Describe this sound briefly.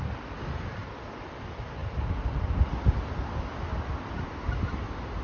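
Wind buffeting the microphone in gusts, a low rumble that surges and eases.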